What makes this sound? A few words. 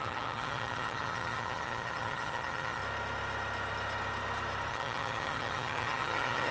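tractor engine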